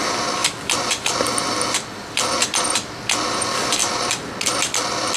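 Homemade 300 kHz vacuum-tube Tesla coil arcing inside a glass jar onto potting soil: a steady buzz with irregular sharp snaps and crackles. The sound stops about five seconds in.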